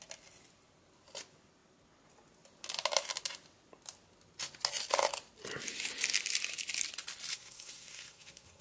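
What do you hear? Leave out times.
Protective plastic film being peeled off the front panel of a UNI-T UTP305 bench power supply, crackling as it comes away.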